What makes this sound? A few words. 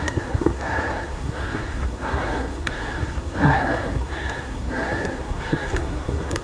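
breathing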